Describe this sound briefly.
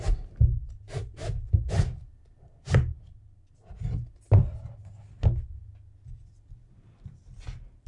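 Hardcover books and a cardboard case being handled and set down on a tabletop.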